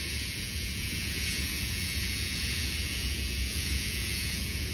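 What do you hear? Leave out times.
Freight train cars rolling past on the rails, a steady rumble and hiss.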